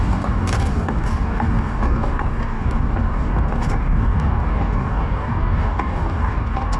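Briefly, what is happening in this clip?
A screwdriver working the screws of a truck trailer's plastic rear combination lamp, giving small, irregular clicks and ticks, over a steady low background rumble.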